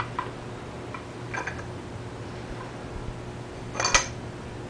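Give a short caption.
A few light clicks and taps of metal parts being handled, as the thermostat and its housing are picked up and fitted together.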